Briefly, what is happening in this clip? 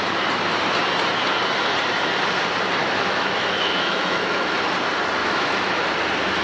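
Jet airliner engines running.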